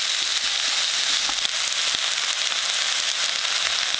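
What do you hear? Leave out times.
Beef, shiitake mushrooms and vegetables sizzling steadily in hot oil in a wok as they are stir-fried.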